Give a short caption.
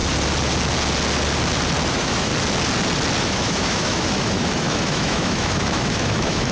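Zlin Savage ultralight's engine and propeller running steadily at takeoff power through the ground roll, lift-off and climb, buried in heavy wind rush on the microphone.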